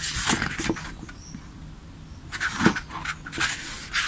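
Pages of a paper photobook being turned by hand: paper rustling and flapping in two spells with a short lull between, and a light tap in the second spell.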